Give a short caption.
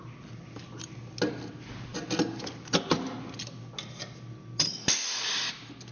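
Pneumatic (air) rivet gun setting steel rivets: several short bursts of air hiss as it cycles and pulls each rivet, with clicks and knocks of the tool and rivets being handled in between.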